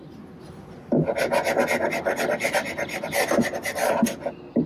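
Small hammer knocking quickly at the wooden carcass of an old credenza: a fast run of light, sharp knocks and scrapes on wood starting about a second in, then one more knock near the end.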